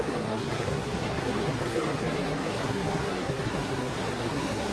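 Steady rush of wind and water aboard a boat under way on a river, with wind buffeting the microphone.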